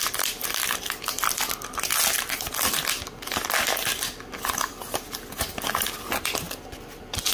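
A trading-card pack wrapper crinkling and tearing as it is ripped open by hand, with irregular bursts of crackle throughout.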